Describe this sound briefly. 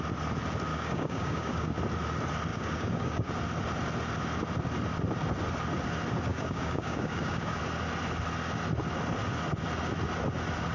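Steady running noise of a moving road vehicle: engine and road noise with wind buffeting the microphone, and a steady high whine over it.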